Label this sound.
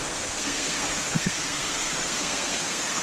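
flowing water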